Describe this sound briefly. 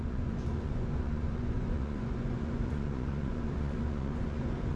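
Inside a moving Irizar IE-TRAM battery-electric bus: steady road rumble and a constant hum from the drive.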